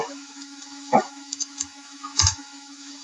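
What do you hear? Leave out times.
Scattered keystrokes on a computer keyboard.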